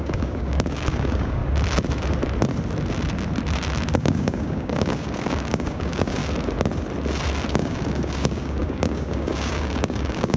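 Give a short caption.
Fireworks going off in a continuous barrage: many sharp cracks and pops over a steady low rumble of bangs.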